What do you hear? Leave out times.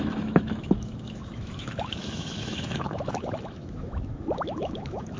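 Shallow water splashing and gurgling as a plastic milk-jug trap is pushed down into it by hand.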